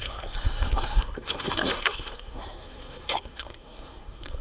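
A hooked bass thrashing at the water's surface beside a canoe as it is landed: irregular splashes and sloshing water.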